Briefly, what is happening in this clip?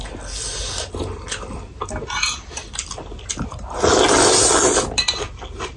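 Spoons and forks clinking against ceramic soup bowls, with close chewing and several long slurps as thukpa noodles are sucked up from the spoon.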